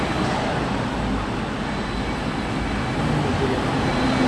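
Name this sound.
traffic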